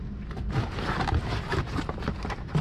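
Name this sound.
cardboard box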